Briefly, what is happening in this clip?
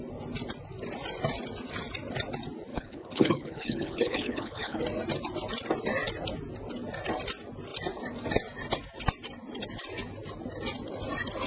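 Hard plastic toy parts clicking, snapping and scraping as a transforming toy vehicle is folded into a robot by hand, with irregular clicks and rattles.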